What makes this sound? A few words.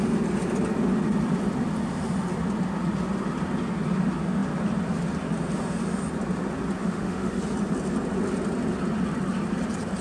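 freight train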